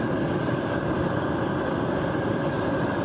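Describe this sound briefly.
High-pressure propane burner of a seafood cooker being turned up as the gas valve is opened.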